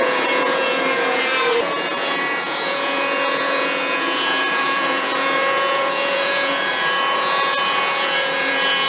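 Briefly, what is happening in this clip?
Electric hand power planer running steadily, its motor whining as it planes the corners off a square wooden mast to make an octagon.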